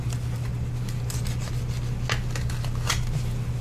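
A baseball card being slid into a plastic sleeve and a rigid plastic top-loader: soft rustling and sliding of card and plastic, with two sharp plastic clicks less than a second apart past the halfway point, over a steady low hum.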